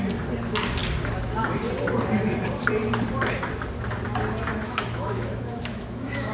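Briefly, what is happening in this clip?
Table tennis balls clicking off paddles and tables, irregular strikes from rallies at several tables at once, over a steady low hum.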